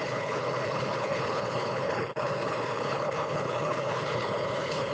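Handheld gas torch burning steadily, a loud even rushing noise, used to burn caked carbon off the top of an engine piston.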